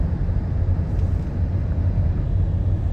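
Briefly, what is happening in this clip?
Strong blizzard wind buffeting the microphone.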